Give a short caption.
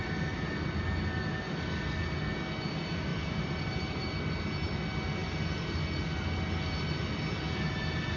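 Freight train of tank cars rolling by: a steady low rumble of wheels on rail, with several faint, thin high tones held over it.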